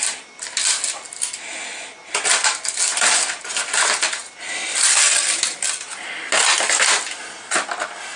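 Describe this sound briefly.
Thin aluminium foil trays and a plastic tub being handled, crinkling and clattering in irregular bursts, as chicken fillets are worked through crushed tortilla chips for a coating.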